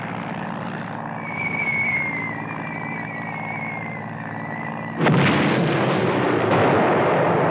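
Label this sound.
explosion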